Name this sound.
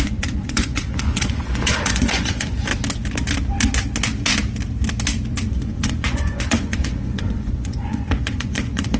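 campfire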